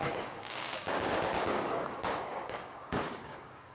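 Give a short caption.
Fireworks going off.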